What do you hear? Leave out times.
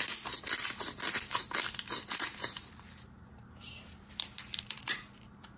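Food being prepared by hand at the table: clusters of quick, sharp clicks and snips.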